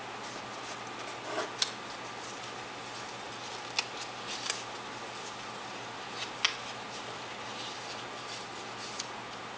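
Paper being folded and creased by hand: a few short crinkles and clicks, spaced irregularly, over a steady faint hum and hiss.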